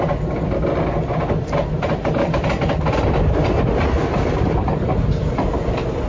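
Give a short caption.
Steel-wheeled passenger/baggage car rolling slowly along track, its wheels clicking and clunking irregularly over the rails, while a diesel switcher locomotive's engine runs steadily underneath.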